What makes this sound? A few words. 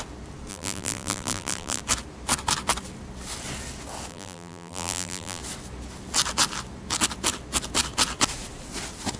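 felting needle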